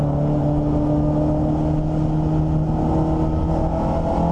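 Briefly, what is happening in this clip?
Triumph Dolomite Sprint race car's four-cylinder engine at racing speed, heard from inside the cabin, its note rising under acceleration and dropping back repeatedly through gear changes and lifts for corners.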